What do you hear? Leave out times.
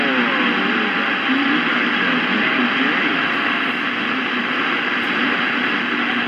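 CB radio receiver on channel 27.285 MHz hissing with band noise between DX transmissions. Faint, garbled sideband voices and whistles slide up and down in pitch through it.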